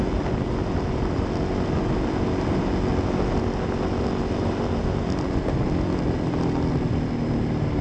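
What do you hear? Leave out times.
Kawasaki D-Tracker's single-cylinder four-stroke engine running under way with wind rushing over the microphone.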